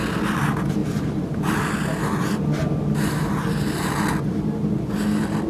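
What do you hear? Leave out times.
Black Sharpie marker tip drawing across paper in a series of short strokes with brief pauses between them, as pencil lines are traced over; faint.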